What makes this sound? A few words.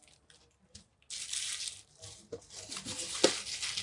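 plastic wrap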